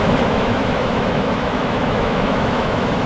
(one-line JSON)
{"title": "Garryvoe Beach, East Cork, Ireland - Tide Coming In, Slowly.", "date": "2019-01-04 12:57:00", "description": "Recorded using Tascam DR-05 inbuilt microphone. Standing in shallow water while the tide decides whether to go in or out.", "latitude": "51.86", "longitude": "-7.99", "timezone": "Europe/Dublin"}